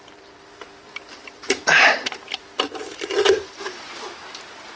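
A few sharp clicks and knocks, with one louder, short clatter about two seconds in, over a faint steady hum.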